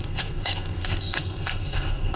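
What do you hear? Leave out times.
Metal spoon stirring a thick marinade of yogurt, spice powders and green chutney in a plate, clicking and scraping against the plate in irregular taps.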